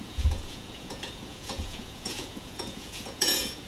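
Metal spoon scooping sugar from a plastic jar and clinking against a small ceramic bowl: scattered light clinks and scrapes, a low thump about half a second in, and a louder brief scrape about three and a half seconds in.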